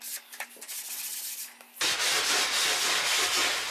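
Cloth rubbing back and forth over unfinished wooden boards, wiping off loose wood dust. The rubbing is softer for the first two seconds, then louder and closer from about two seconds in.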